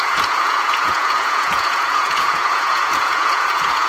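Steady background hiss with a few faint, soft clicks.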